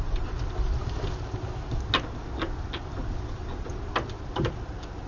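Scattered light knocks and clicks as the hinged wooden roof of a chicken coop is lifted and handled, over a low steady rumble.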